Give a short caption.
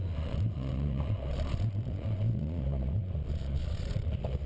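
Caterham Seven's 1.6-litre four-cylinder engine running at low revs, heard from on board as the car rolls slowly in off the pit lane.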